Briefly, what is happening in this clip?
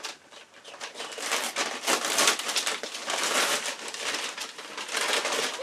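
White paper wrapping crinkling and rustling in irregular bursts as it is pulled and peeled off a potted plant.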